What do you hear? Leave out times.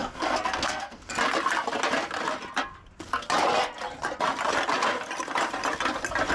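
Empty aluminium drink cans clinking and rattling against each other as they are handled and bagged, with plastic bags rustling, in irregular bursts.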